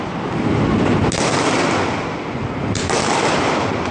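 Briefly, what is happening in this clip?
Many firecrackers going off one after another: repeated sharp bangs over a continuous crackling, hissing din of fireworks.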